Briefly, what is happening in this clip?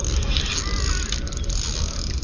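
Spinning fishing reel clicking irregularly as line is worked during a fish fight.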